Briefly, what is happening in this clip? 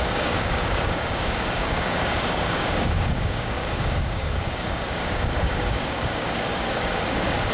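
Heavy rain and a torrent of muddy floodwater rushing through a channel, a steady noise with wind rumbling on the microphone.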